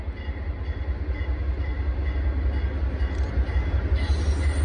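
Canadian National diesel-electric locomotive running light with no cars, its engine's low rumble growing steadily louder as it approaches, with a rising high hiss from the wheels on the rails in the last couple of seconds.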